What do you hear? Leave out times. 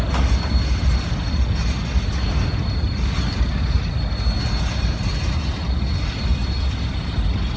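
Freight train of boxcars and covered hoppers rolling past: a steady low rumble of the cars' wheels on the rails.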